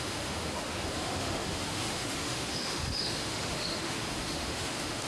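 Steady outdoor wind noise, with a few short, high bird chirps from about three seconds in.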